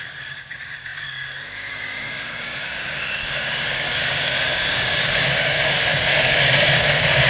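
Motorcycle riding away and gathering speed, with a faint engine note rising in pitch under wind rushing over the microphone. It grows steadily louder throughout.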